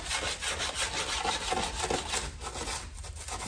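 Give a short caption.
Rubber-gloved hand scrubbing a painted baseboard by hand: a scratchy rubbing sound that runs nearly throughout, broken by several short pauses.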